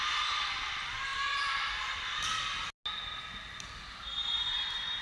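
Echoing sports-hall noise of an indoor volleyball game, with the ball struck a few times and a sharper hit at the end as a serve is made. The sound drops out completely for a moment about halfway.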